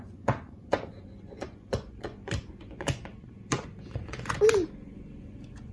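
Light clicks and taps of a plastic toy doll knocking against a plastic toy slide and pool, a dozen or so at uneven intervals, roughly two a second. A short child's vocal sound that falls in pitch comes about two-thirds of the way through.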